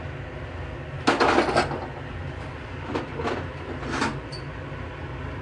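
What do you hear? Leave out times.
A metal saucepan set down on a gas stove's grate.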